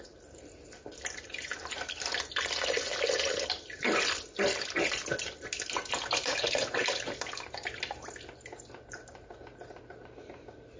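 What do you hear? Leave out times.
Chicken broth being poured from a carton into a pot of vegetables.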